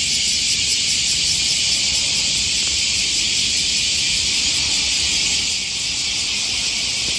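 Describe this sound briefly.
Chorus of many cicadas: a steady, dense, high-pitched buzzing with a fine rapid pulse.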